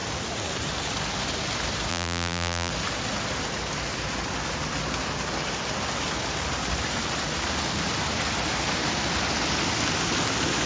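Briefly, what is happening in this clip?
Water pouring down a man-made waterfall: a steady rushing noise that grows gradually louder.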